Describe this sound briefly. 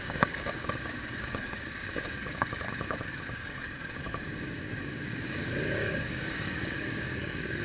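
Ducati motorcycle's engine running on the move over steady wind noise.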